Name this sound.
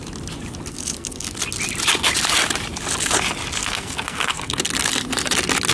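chocolate wrapper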